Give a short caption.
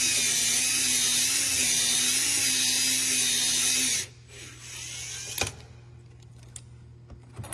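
Power drill spinning an adjustable cylinder hone in the WD-40-lubricated bore of a Honda GX160, a steady whine with the stones scraping the cylinder wall to put in the crosshatch.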